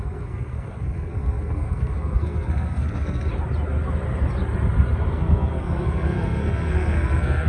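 Boat engine running steadily with a low drone, mixed with the noise of wind and water moving past the boat.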